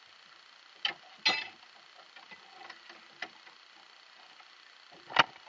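A few sharp knocks close to the microphone over a faint, quiet background: two about a second in, a light one midway, and the loudest just before the end.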